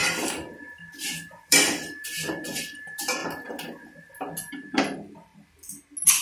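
A wire skimmer stirring and tossing crisp cornflakes in an iron kadai: an irregular run of metal scraping and clattering strokes against the pan, with the dry flakes rustling, the loudest strokes about one and a half seconds in and near the end.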